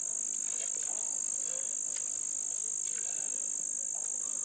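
A steady, high-pitched insect chorus droning without a break, with faint voices and a few light clicks underneath.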